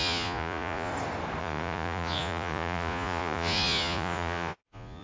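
Gray catbird calling: two loud, slurred, cat-like mews, one at the start and one near the end, with a few short, thinner notes between. A steady low hum runs underneath.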